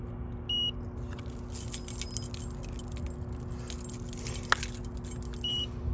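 Keys jangling on a keyring as a key fob is held against a door access-card reader. The reader gives a short high beep twice, about half a second in and near the end, over a steady low hum. The fob is not unlocking the door.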